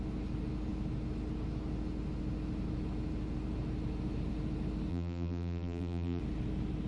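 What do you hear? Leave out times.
Steady, loud drone of generator sets running, a constant low hum with one held tone over it that does not change in pitch or level.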